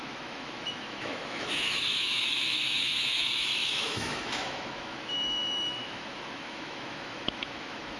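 Haas Super Mini Mill 2 automatic tool changer running a tool change over the machine's steady hum: a hiss of air for about two seconds as the tool is released in the spindle, then a knock, a brief high whine, and two sharp clicks near the end.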